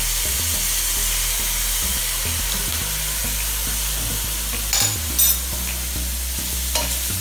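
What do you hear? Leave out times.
Shredded cabbage, carrot and capsicum sizzling in oil in a pan while a wooden spatula stirs and turns them, with a few short knocks of the spatula against the pan.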